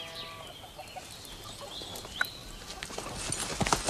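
A chicken clucks briefly at the start, over faint chirping of small birds. From about three seconds in, a growing run of knocks and thuds sets in and gets louder toward the end.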